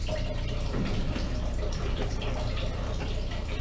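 Water running steadily from a sink tap into a bowl as it fills.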